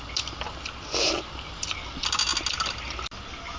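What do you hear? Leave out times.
Eating grilled cockles: scattered sharp clicks of the shells being handled and pried open, with a few short wet mouth sounds of chewing in between.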